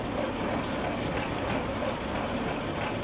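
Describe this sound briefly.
Small electric motor of a miniature DIY oil-expeller machine running steadily with a dense, fast rattle.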